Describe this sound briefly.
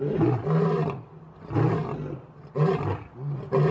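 Male lion roaring.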